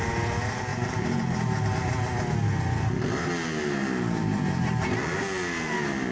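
Motorcycle engines being revved over and over, the pitch climbing and then falling away several times over a steady engine drone.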